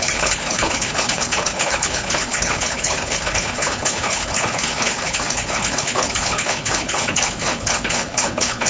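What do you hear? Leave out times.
Rapid, steady ticking of a running clock, evenly spaced clicks that continue without a break.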